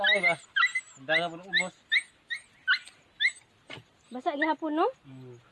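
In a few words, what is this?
dog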